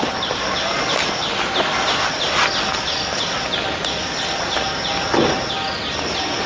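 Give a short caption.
Outdoor wildlife ambience.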